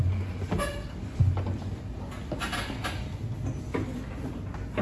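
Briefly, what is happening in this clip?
A few dull knocks and bumps against a table.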